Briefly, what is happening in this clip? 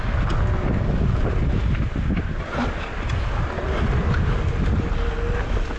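Wind buffeting the microphone during a mountain bike ride, over a low rumble of tyres rolling on a dirt trail, with frequent short knocks and rattles as the bike runs over rocks and roots.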